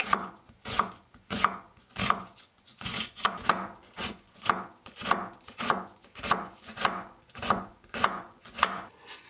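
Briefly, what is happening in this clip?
Chef's knife striking a wooden cutting board as vegetables are cut.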